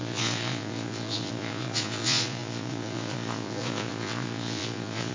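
A few faint rustles and light taps of a thin paperback book's pages being handled and turned, over a steady low hum in a quiet room.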